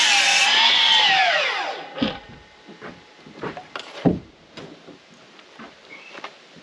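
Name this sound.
miter saw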